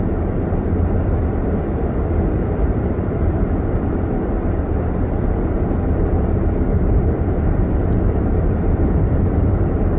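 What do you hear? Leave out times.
Steady low road-and-engine rumble of a car driving along, heard from inside the cabin.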